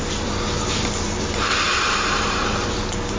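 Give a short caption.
Sparse, irregular clicks of a computer mouse over a low steady hum.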